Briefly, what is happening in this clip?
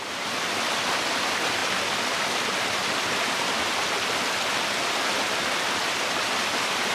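Steady rush of river rapids pouring over rocks.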